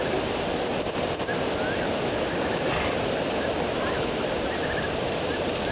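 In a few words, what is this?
birds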